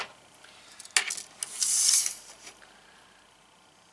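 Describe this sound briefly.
Tool-handling clatter.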